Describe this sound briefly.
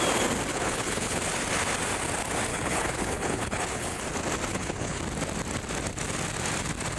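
Vintage Harley-Davidson V-twin motorcycles riding at road speed, heard from a camera on a moving bike: a steady engine rumble under heavy wind noise on the microphone.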